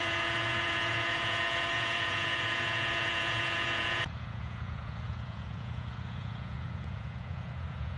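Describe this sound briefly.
Military vehicle and aircraft engine noise in abruptly cut segments.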